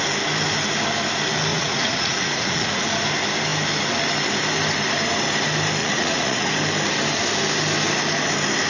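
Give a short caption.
Semyx Optima 420 5-axis waterjet cutting metal plate: the high-pressure water jet hisses loudly and steadily, with a low, regular pulsing underneath.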